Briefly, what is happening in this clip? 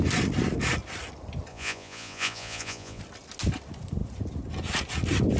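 Hand saw cutting through a live tree branch overhead, in rasping strokes.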